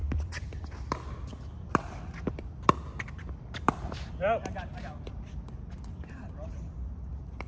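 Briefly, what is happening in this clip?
Pickleball paddles striking the hollow plastic ball in a rally: a run of sharp pocks.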